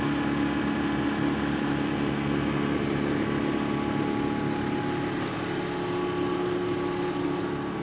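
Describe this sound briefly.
Impact pulverizer grinding plant running, milling turmeric into powder.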